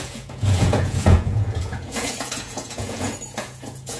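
Kitchen utensils clattering off to the side, with one sharp knock about a second in.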